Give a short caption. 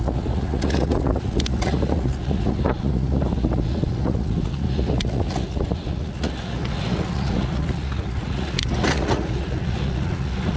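Wind rumbling over the microphone of a camera mounted on a moving road bike, with a steady hum from tyres on asphalt. A few short clicks come through.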